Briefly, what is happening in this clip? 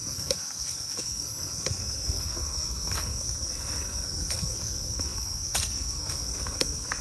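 Steady, high-pitched drone of a tropical insect chorus.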